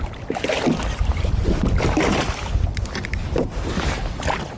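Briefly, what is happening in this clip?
Choppy water slapping and splashing against a plastic kayak's hull.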